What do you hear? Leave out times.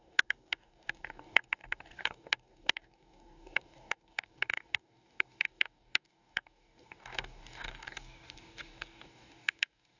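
Underwater sound picked up by a GoPro in its waterproof housing on a fishing line.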